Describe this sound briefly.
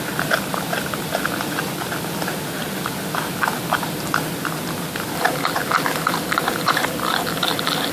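Dog gnawing on a raw shank from a young goat.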